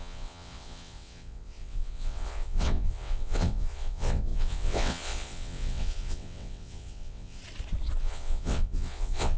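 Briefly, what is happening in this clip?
Fingers poking and pressing into soft fluffy slime, making squishy crackles and sharp pops at uneven intervals.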